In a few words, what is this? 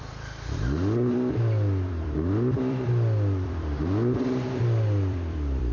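car exhaust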